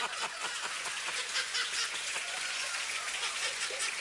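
Audience applauding and laughing right after a punchline, a steady dense patter of clapping.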